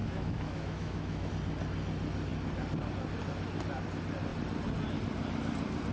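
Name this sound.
boat engine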